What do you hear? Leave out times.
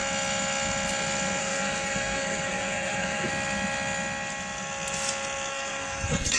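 Battery-powered electric blower fan on the chimney of a miniature steam locomotive, running with a steady whine to draw the fire while steam is raised.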